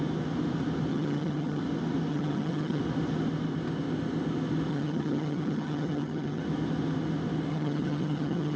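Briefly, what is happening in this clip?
Steady cabin drone of a Fokker 70 airliner on its approach, heard from a window seat beside its rear-mounted Rolls-Royce Tay turbofan engines. A constant low engine hum sits over rushing airflow, unchanging throughout.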